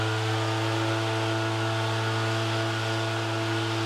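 Steamship SS Shieldhall's steam whistle sounding one long, deep, steady blast over a hiss of steam.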